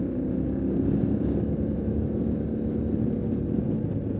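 Yamaha Ténéré 700's 689 cc parallel-twin engine running steadily under way.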